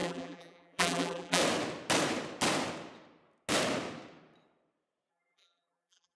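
Small hand-held black-powder cannons fired in a ragged volley: six loud bangs, four of them in quick succession about half a second apart. Each bang has a long echoing tail.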